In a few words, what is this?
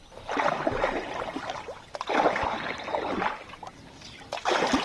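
raft pole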